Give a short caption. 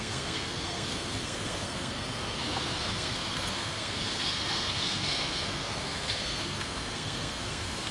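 Steady outdoor background noise, with faint bird calls now and then.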